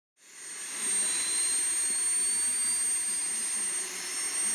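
Small model jet turbine engines of a radio-controlled Boeing 747 running, a loud rushing sound with a high whine that rises slowly in pitch as they spool up. It starts about half a second in.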